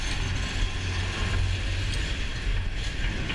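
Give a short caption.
Six-seat chairlift running with riders aboard, leaving the loading station and climbing the slope.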